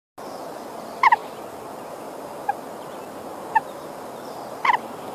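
An animal giving short, sharp pitched calls four times over a steady background hiss; the first and last calls are quick double notes and the one in between is fainter.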